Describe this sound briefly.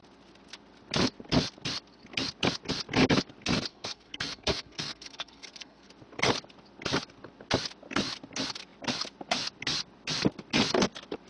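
A cordless drill-driver backing screws out of a plywood crate, heard as many short, sharp bursts in quick succession.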